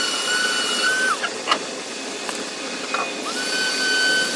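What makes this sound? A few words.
pliers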